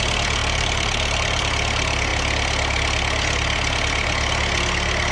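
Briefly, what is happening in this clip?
Case 830 tractor engine running steadily, heard close to its upright exhaust stack while the tractor works with its loader and bale spear.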